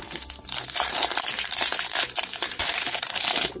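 Foil wrapper of a trading card pack crinkling as it is handled, a dense run of irregular crackles that dies away near the end.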